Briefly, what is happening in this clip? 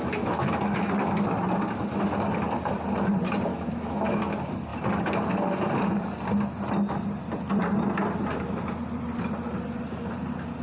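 Hyundai 220-9S crawler excavator's diesel engine running under load, its drone swelling and easing as the hydraulics work, while the bucket grinds and knocks among boulders, sending stones clattering.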